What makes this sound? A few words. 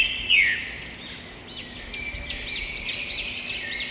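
bird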